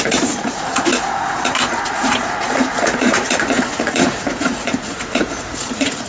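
A hex key turning out a carburettor mounting bolt on a Chinese two-stroke chainsaw, then small plastic engine parts being handled: irregular light clicks and taps of metal and plastic.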